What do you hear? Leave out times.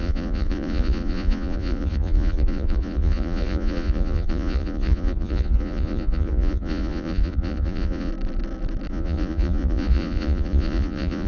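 A vehicle's engine running steadily under a loud, dense rumble.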